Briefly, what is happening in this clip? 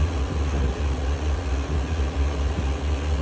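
A boat's engine running steadily under way, a continuous low drone.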